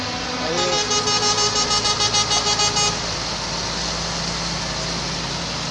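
Truck air horn sounding in rapid pulses, about five toots a second for a couple of seconds, as a greeting. Then the heavy truck's diesel engine rumbles steadily as it rolls close by.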